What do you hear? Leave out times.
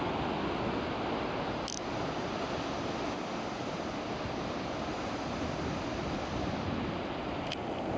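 Ocean surf breaking over rocks.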